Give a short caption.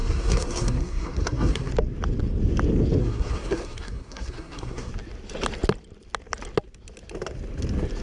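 Wind buffeting the microphone of an action camera on a mountain bike descending a dirt trail, with tyre rumble and frequent sharp clatters and knocks from the bike over bumps.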